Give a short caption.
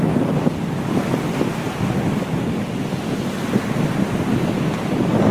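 Sea surf breaking and washing up a sandy beach, mixed with wind buffeting the microphone.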